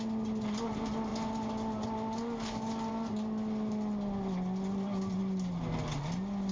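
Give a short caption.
Rally car engine heard from inside the cabin, held at high revs at full throttle on a gravel stage.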